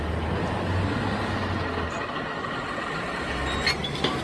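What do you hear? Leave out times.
Level crossing barrier mechanism humming with a steady tone as the barriers rise.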